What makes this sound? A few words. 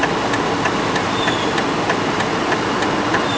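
ticking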